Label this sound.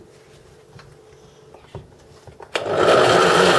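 blender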